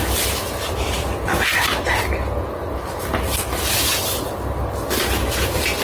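Fingers tapping and rustling on a handheld object: soft irregular taps and scratchy handling noises, with a louder cluster of taps about one and a half seconds in.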